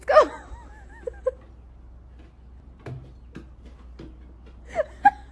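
Brief high-pitched, whimper-like vocal sounds with bending pitch come just after the start and again near the end. A few light taps fall between them.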